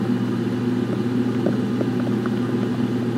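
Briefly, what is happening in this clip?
Steady low electrical hum of room noise, with a few faint light ticks of a stylus on a tablet screen during handwriting.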